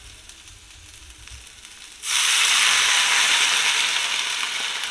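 Chopped onion and capsicum sizzle quietly in oil in a pan. About two seconds in, water is poured from a steel tumbler into the hot pan and sets off a sudden loud hiss that slowly dies down.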